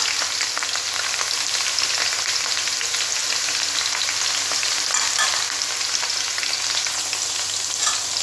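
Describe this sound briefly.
Cut okra deep-frying in hot oil: a steady crackling sizzle made of many small pops.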